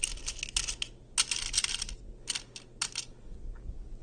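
Small metal charms and jewelry findings clinking and rattling in a clear plastic compartment organizer as a hand picks through them: a quick, irregular run of light clicks in clusters that thin out near the end.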